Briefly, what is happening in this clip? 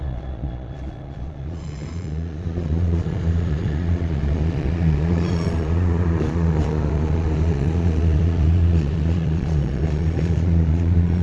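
CrossCountry Class 220 Voyager diesel multiple unit pulling out, its underfloor diesel engines running with a steady low hum.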